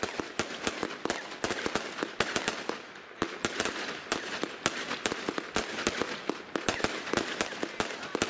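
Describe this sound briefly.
Fireworks display.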